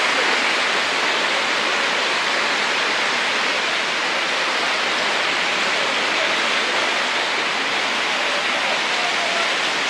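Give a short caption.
Muddy floodwater rushing through a street: a steady, even rushing noise.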